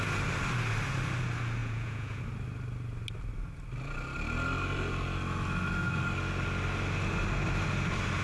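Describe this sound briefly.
Polaris Scrambler 500 quad's single-cylinder four-stroke engine running under way, its revs rising and falling repeatedly with the throttle.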